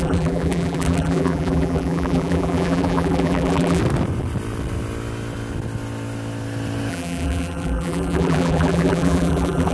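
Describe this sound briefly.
Steady low road and engine hum inside a moving car.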